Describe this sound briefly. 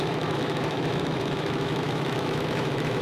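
Junior dragster's single-cylinder engine running steadily, its pitch wavering briefly a couple of times.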